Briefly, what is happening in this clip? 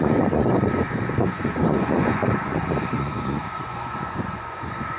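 An Indian Railways WDG-4 diesel-electric locomotive with an EMD 16-cylinder two-stroke engine approaches at speed hauling a passenger train.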